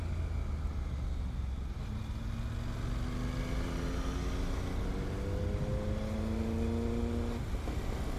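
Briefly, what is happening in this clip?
Honda NC 750X parallel-twin engine under way, its note climbing in long sweeps and dropping back several times as the rider accelerates and changes gear, over a heavy, steady wind rumble on the microphone.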